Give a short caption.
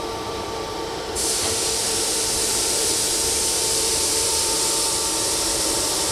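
Steady running hum of machinery on a test bench.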